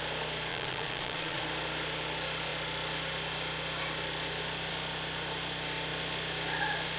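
Small 750-watt portable generator engine running steadily on wood gas, throttled up to about its normal full speed, with no load on it yet.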